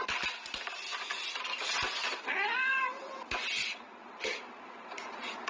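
A cat meowing: a short call just after the start, then a longer meow about two and a half seconds in that rises and falls, over background noise with scattered clicks.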